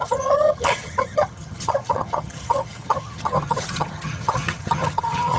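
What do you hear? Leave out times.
A hen calling while a small child grabs and carries it.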